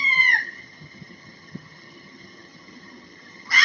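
Infant's high-pitched squeal, falling in pitch and stopping about half a second in, then a second short squeal near the end.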